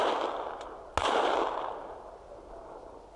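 Two shotgun shots at a sporting clays station, about a second apart, each trailing off in a long echo across the open field.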